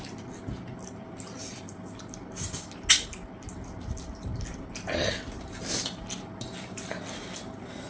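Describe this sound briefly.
Eating by hand: fingers squishing and mixing rice with chicken curry gravy on stainless-steel plates, with chewing and many small wet clicks and scrapes. A few louder clicks stand out, and a faint steady hum runs underneath.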